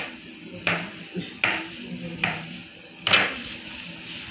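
Kitchen knife slicing through sausages and knocking on a plastic cutting board: five sharp taps a little under a second apart, the fifth the loudest.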